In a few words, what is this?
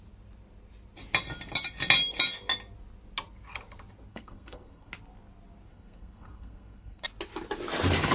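drill press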